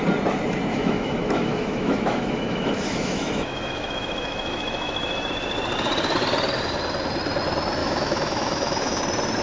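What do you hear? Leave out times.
Class 20 diesel locomotive D8020's English Electric turbocharged engine pulling away with a train of coaches.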